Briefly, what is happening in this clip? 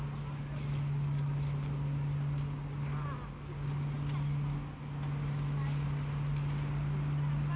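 Outdoor park ambience beside a road.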